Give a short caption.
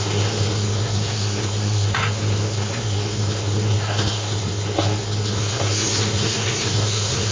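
Chopped onions sizzling as they fry in hot oil in an aluminium kadhai, stirred with a wooden spatula that knocks against the pan now and then.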